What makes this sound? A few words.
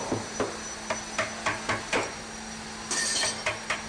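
hammer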